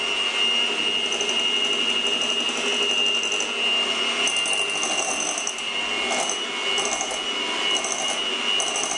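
Electric hand mixer running steadily with a high motor whine, its beaters whisking a thick egg batter in a glass bowl as four egg yolks are beaten in. From about halfway through, short bursts of higher noise come and go over the steady run.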